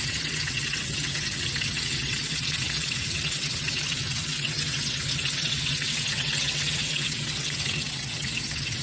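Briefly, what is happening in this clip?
Indian mackerel (bangda) pieces shallow-frying in oil in a non-stick pan: a steady sizzle, with a low hum underneath.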